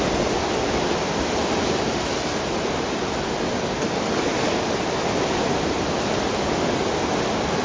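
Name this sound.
ocean surf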